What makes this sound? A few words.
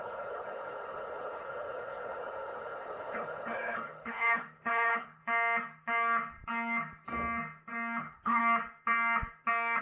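fire alarm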